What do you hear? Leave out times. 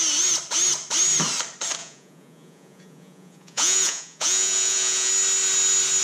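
Electric drill whining at a steady pitch in short trigger pulls.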